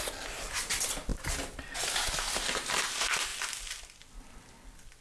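Brown paper mailing envelope rustling and crinkling as hands rummage inside it. The rustling dies away about three and a half seconds in.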